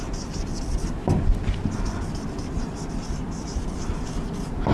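Marker pen writing on a whiteboard in a run of short strokes, with two sharper knocks, one about half a second in and one near the end.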